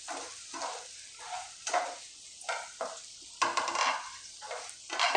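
Spatula stirring raw potato chunks and browned onions frying in oil in a non-stick pan: short scraping strokes about two a second over a sizzle, with a longer, louder scrape near the end.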